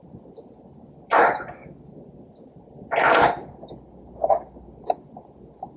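Short rustles and clicks from fabric and thread being handled at a stopped sewing machine, the two loudest about one and three seconds in.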